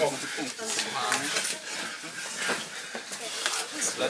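Indistinct background voices of people in the room talking, with a few faint knocks scattered through.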